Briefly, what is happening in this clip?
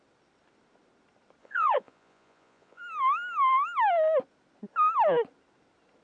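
Four cow-elk mews, each a loud high whistle sliding down in pitch. The third is longer and wavers up and down several times before it falls.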